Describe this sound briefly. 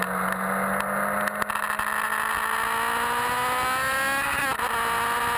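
2001 Yamaha R1's inline-four engine at high revs on a circuit, heard onboard.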